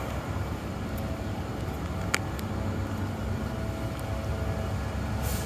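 City street background: a low steady rumble of traffic, with a few faint clicks and one sharper click about two seconds in.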